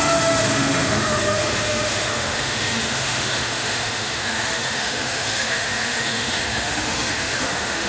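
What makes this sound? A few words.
freight train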